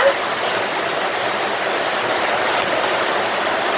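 A steady, even rushing noise in the background, with one faint click about three seconds in.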